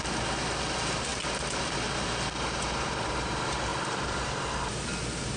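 A pot of spicy broth simmering on an induction cooktop, under a steady mechanical hum, with a few light clicks.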